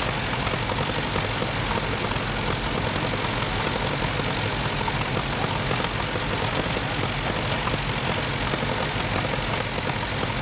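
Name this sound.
tractor engine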